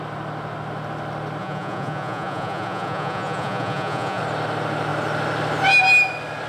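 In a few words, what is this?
train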